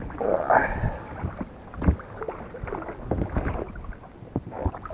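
Aluminium oars rowing an inflatable boat: blades splashing and swishing through the water, with scattered short knocks.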